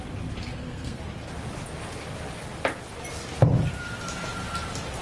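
Steady rain falling and splashing on a wet tiled floor. About two and a half seconds in come two sharp knocks, and the second is a louder thump.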